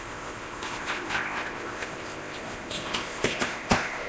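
Supermarket indoor ambience: a steady hum of store background noise, with a few sharp clicks and knocks, loudest in the last second.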